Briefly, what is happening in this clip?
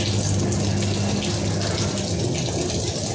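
Cats eating wet food, perhaps with goat milk, from plastic bowls: a steady run of small wet clicks and smacks from chewing and lapping.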